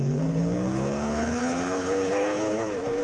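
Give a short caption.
Yamaha R1M superbike's inline-four engine at racing revs, heard onboard with wind rush. Quick upshifts drop the pitch sharply a few times.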